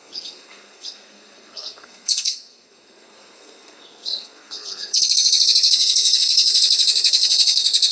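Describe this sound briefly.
Caged songbird singing loud, rapid, high-pitched trills: two long trills almost back to back, a few short chirps.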